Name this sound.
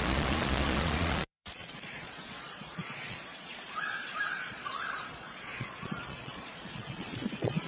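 rain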